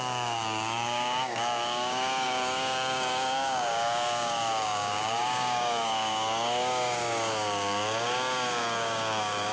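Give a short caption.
Large two-stroke chainsaw at full throttle ripping lengthwise through a huge bengkirai hardwood log, its engine pitch wavering up and down as the chain loads and frees in the cut.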